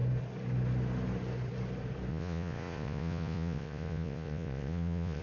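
A boat's engine running with a steady low drone while under way, mixed with wind and water rushing past the hull.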